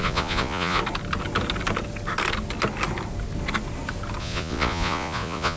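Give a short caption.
Computer keyboard typing: quick, irregular keystrokes as a line of code is entered, faint and clicky.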